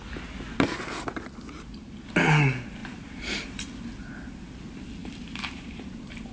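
Someone biting and chewing a toasted bacon, egg and hash-brown sandwich, heard as scattered soft crunches and clicks. A short low vocal sound with falling pitch comes about two seconds in.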